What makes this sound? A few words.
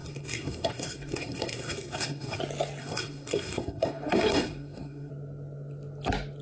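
spoon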